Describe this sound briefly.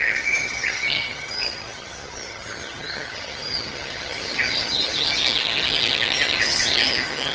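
Woodland birds singing, a mix of short trills and chirps from several birds.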